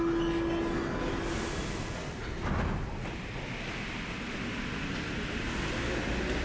arrivée dans le métro M2 à la Sallaz, annonce, sortie de la rame, fermeture des portes
micros Schoeps
Vaud, Switzerland, 14 November 2019